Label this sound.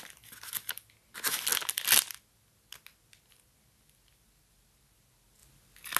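plastic sleeve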